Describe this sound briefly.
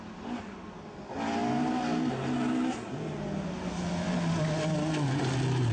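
Rally cars on a gravel stage, engines revving hard.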